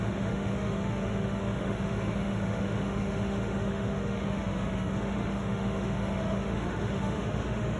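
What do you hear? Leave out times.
Heavy-duty wrecker's diesel engine running steadily at a constant speed, powering the winch that is pulling on its cable.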